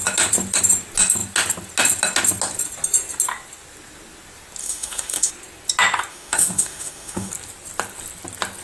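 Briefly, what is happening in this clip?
A utensil stirring cake batter in a glass bowl, clicking and scraping against the glass in quick strokes.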